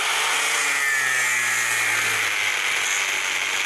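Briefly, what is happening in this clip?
Corded angle grinder cutting through one end of a small transformer clamped in a vise. It runs at steady full speed, its pitch wavering as it is pressed into the cut.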